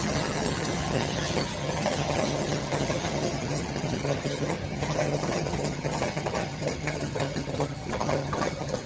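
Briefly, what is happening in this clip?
Passenger train coaches rolling past close by, a steady rumble with wheel clicks over the rail joints.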